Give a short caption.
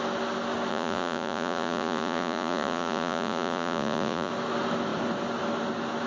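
Railway wheelset press machine running, a loud steady hum with a constant pitch, typical of its hydraulic pump unit under power.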